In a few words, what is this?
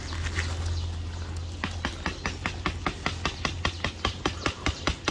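chopping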